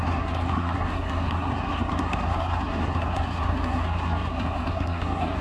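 Tractor engine running steadily as it pulls a Sunking potato digger through the soil, with a steady hiss and rattle of soil and potatoes sifting over the digger's grid.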